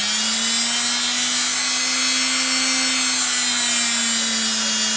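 Electric rotary tool fitted with a small sanding drum, running unloaded at a steady speed with a whine and a high hiss. Its pitch creeps up slightly in the first second as it settles to full speed.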